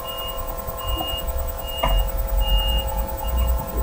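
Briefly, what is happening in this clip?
Steady electrical hum made of several tones over a low throb.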